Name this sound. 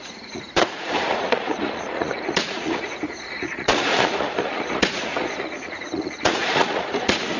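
firework cake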